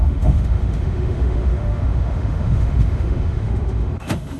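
Steady low rumble of a moving vehicle with a faint hum over it, breaking off abruptly about four seconds in.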